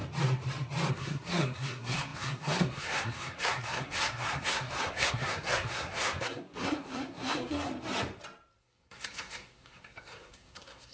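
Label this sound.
hand saw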